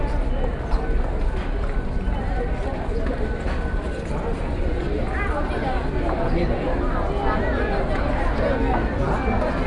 Sun Yat-sen Memorial Hall Station - Enter the Station
Enter the MRT Station, Sony PCM D50 + Soundman OKM II